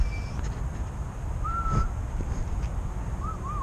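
A bird calling outdoors: a short, clear whistled note about two seconds in, then a wavering whistled note near the end, over a low rumble.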